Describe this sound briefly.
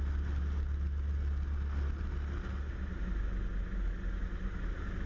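Aeronca Champ's engine and propeller running at takeoff power, heard from inside the cabin as a loud, steady drone through the grass takeoff roll and liftoff.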